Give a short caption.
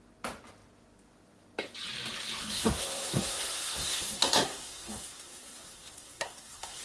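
Beaten egg hitting hot oil in a steel wok.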